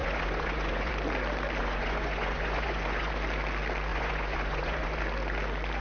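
Live audience applauding, a dense, even clapping that holds steady throughout, with a low steady hum from the recording underneath.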